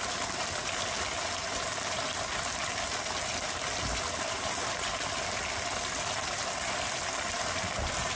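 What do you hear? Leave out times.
Semi-gravy mutton curry bubbling and simmering in a large pan, a steady hiss of bubbling liquid, with a few light knocks.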